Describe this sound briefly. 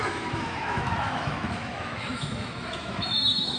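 Basketball game sounds in an echoing gym: a ball bouncing on the court amid the voices of players and onlookers.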